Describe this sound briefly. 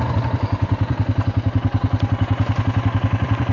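ATV engine running steadily under way, with rattle and tyre noise.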